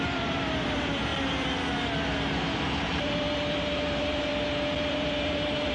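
Stadium crowd cheering a goal in a steady, dense roar, with long held horn-like tones over it, a second one coming in about two and a half seconds in.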